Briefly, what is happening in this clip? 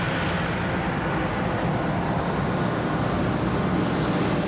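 A line of heavy diesel trucks driving past one after another: a steady low engine drone with tyre noise that swells and fades as each truck goes by.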